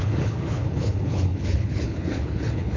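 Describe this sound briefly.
Double-stack intermodal well cars of a freight train rolling past: a steady low rumble of steel wheels on rail, with runs of repeated clicks as the wheels cross rail joints.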